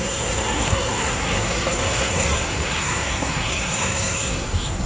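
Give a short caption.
The twin brushless electric motors and propellers of a small twin-boom P-38 Lightning-style RC model plane in flight: a steady thin whine whose pitch drifts slightly as the plane passes overhead.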